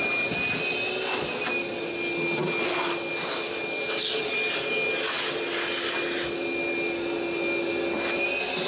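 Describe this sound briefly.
Shop vacuum running steadily with a constant whine, with scattered knocks and clatters throughout.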